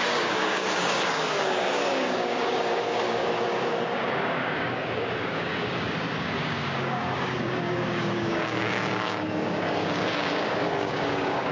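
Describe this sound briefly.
Several V8 touring race cars running at race pace, their engine notes rising and falling in pitch as they accelerate, change gear and brake.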